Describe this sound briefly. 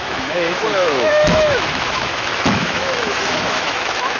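Fireworks going off at close range: loud bursts of bangs and crackle come again and again. Between the bursts, people whoop and cheer.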